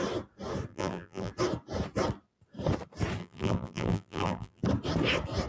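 Western handsaw with crosscut teeth (10° fleam, 15° rake written on the plate) cutting across the grain of a small wooden block in short, quick strokes, about three a second, with a brief pause near the middle. It is cutting the groove that separates the feather block from the body of a carved bird.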